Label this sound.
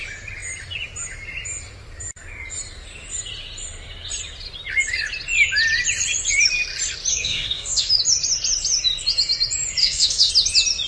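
animal calls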